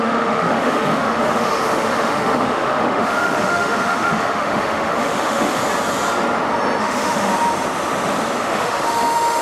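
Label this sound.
train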